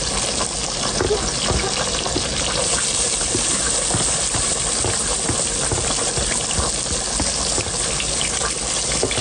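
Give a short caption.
Water bubbling in a pot of spaghetti.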